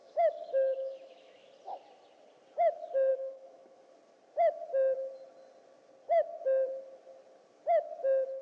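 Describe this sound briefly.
Common cuckoo calling its two-note 'cuck-oo'.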